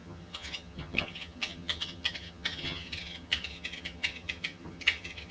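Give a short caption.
Clear protective plastic film being peeled off a new iPhone XR's screen.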